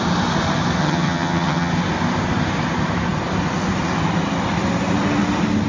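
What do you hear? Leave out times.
School buses pulling away and driving through an intersection, their engines running steadily amid road traffic noise.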